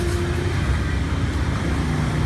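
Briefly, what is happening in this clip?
Steady low rumble of an engine running, with a couple of faint clicks.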